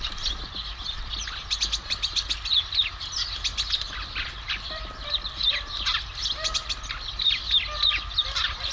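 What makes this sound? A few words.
songbirds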